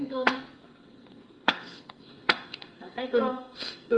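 Cutlery clinking against a dinner plate: three sharp clinks about a second apart, with brief bits of voice at the start and near the end.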